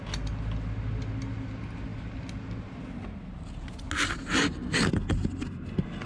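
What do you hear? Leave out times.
Metal tools and parts clinking and scraping in a scatter of sharp clicks over a steady low hum.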